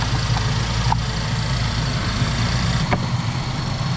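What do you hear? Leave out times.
A Chevrolet Traverse's V6 engine idling steadily just after a jump start, with scattered light clicks and knocks as the jumper clamps are unclipped from the battery terminals.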